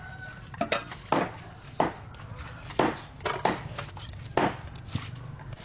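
Hand vegetable peelers scraping strips off raw carrots, one short scraping stroke about every half-second to second.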